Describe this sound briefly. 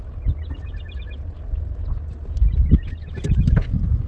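A wrench and other metal hand tools clicking and clinking against engine parts, in sharp, scattered knocks over a steady low rumble, as the V8 is taken apart.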